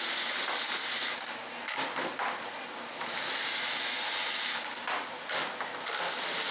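Cordless drill running in several runs of one to two seconds as it backs screws out of a wooden rudder assembly, with short stops and clicks between runs.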